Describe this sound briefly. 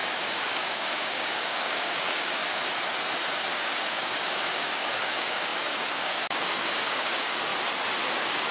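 Waterfall and rocky stream water rushing: a steady, even roar of falling water with a bright hiss.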